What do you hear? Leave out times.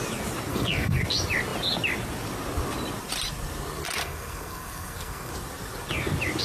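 Outdoor bush ambience: birds chirping now and then over a steady background hiss.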